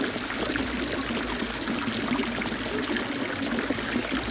Schiltach, Deutschland - Schiltach, Market Place, Fountain
At the historical market place of the town. A warm and sunny spring evening. The sound of the water being spreaded out of 4 different water arms and two kids playing at the fountain.
soundmap d - social ambiences, water sounds and topographic feld recordings
Schiltach, Germany, May 2012